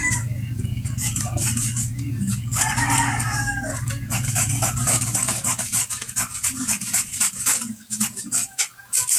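Fabric scissors cutting through white cloth, a faint run of quick, crisp snips with the rustle of the fabric, and a sharp click near the end.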